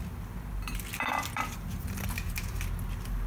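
Crisp iceberg lettuce leaves being pulled apart and laid on toast, with soft crackles and rustles and a short squeak a little over half a second in, repeated faintly just after, over a low steady hum.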